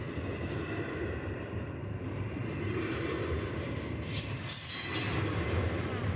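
Double-stack container well cars of a CSX freight train rolling past close by: a steady rumble and rattle of steel wheels on rail, with a brief high-pitched wheel squeal about four seconds in.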